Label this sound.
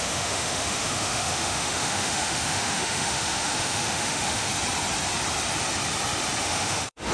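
waterfall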